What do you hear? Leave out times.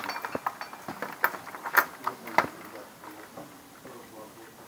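Scattered small clicks and rustles of electrical wires and plastic connector parts being handled.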